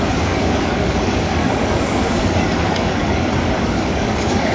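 Steady rumbling noise, heaviest in the bass, with no distinct events.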